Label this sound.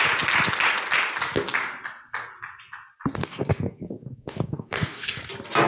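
applause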